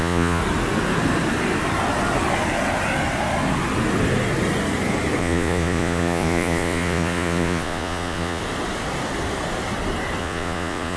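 Steady roar of a large waterfall's falling water. About seven and a half seconds in, it drops suddenly to the slightly quieter rushing of river rapids.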